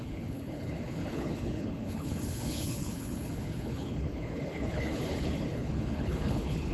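Double-stack intermodal freight train's well cars rolling past: a steady low rumble of steel wheels on the rails, growing slightly louder.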